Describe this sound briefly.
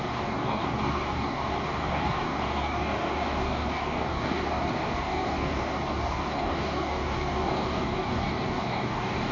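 RA2 diesel multiple unit standing with its diesel engine idling, a steady low drone.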